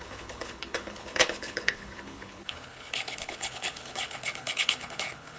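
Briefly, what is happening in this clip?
Scraping and rubbing on old wood: a plastic spatula spreading and working filler paste into the top of a wooden chest, with rapid scratchy strokes.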